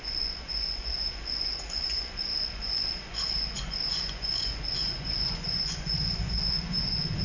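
A cricket chirping steadily at a high pitch, about two chirps a second, faint, with a few soft clicks in the middle.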